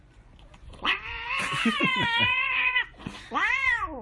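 Domestic cat meowing: a long, wavering meow begins about a second in, followed by a shorter meow that rises and then falls in pitch near the end.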